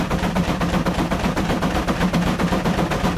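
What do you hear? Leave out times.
Steam traction engine working on the belt under load: rapid, sharp exhaust chuffs in a fast even rhythm over a steady low hum.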